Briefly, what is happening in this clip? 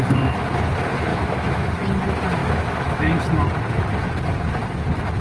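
Steady rumble and hiss heard from inside a stopped vehicle, its engine running while rain falls outside.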